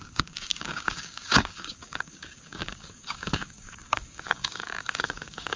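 Clear plastic blister pack of a fishing lure being pried and torn open by hand: irregular crackling and crinkling of stiff plastic, with a few louder sharp snaps.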